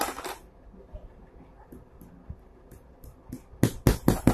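Colored pencils clicking against each other and the plastic pencil case as they are handled: a few faint ticks, then a quick run of sharp clicks and taps about three and a half seconds in.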